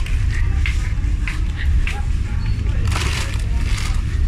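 Plastic snack packets crinkling and clicking as they are handled, with a longer rustle about three seconds in, over a steady low hum.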